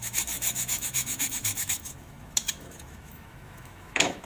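Whole nutmeg being scraped rapidly on a fine stainless steel hand grater, in quick, evenly repeated strokes that stop about two seconds in. A sharp click follows near the end.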